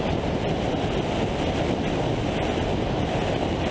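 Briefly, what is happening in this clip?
A 9 hp kart engine running continuously at racing speed through corners and a straight, heard from an onboard camera, loud and steady with no breaks.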